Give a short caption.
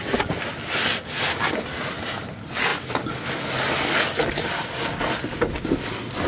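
Irregular rustling and scuffing of a camera being handled and shifted about over cardboard and wood-chip ground, in scattered bursts with no steady sound.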